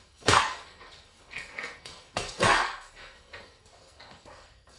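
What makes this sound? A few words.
heavy bag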